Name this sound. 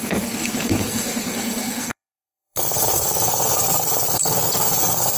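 wrench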